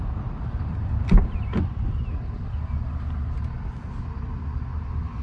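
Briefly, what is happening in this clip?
Pickup truck door handling: a few light clicks.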